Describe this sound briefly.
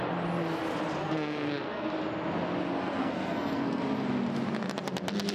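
Racing car engines revving hard as touring cars lap a circuit, the engine pitch climbing and dropping with gear changes.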